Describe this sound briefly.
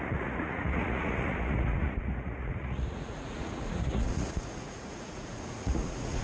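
Whitewater rapids rushing loudly around a kayak, heard through an action camera's microphone, with frequent low buffeting thumps as water and wind hit the mic. The sound changes abruptly a few times.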